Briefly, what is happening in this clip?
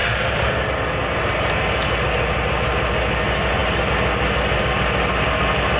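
Diesel-electric locomotive's engine running as it pulls away, its low drone growing steadily louder as it draws closer.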